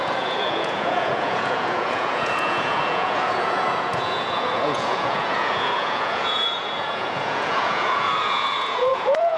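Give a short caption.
Loud, steady din of a busy indoor sports hall: many overlapping voices of players and spectators, with repeated thuds of volleyballs being struck and bouncing on the hardwood floor and short high squeaks.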